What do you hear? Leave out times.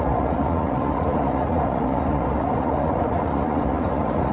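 Steady cabin noise of an Airbus A320-family jet airliner in cruise: the constant low rush of the engines and the airflow, heard from a seat over the wing.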